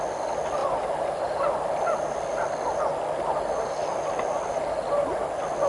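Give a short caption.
A dense outdoor chorus of many short bird calls overlapping.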